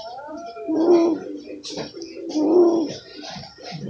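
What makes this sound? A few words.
voice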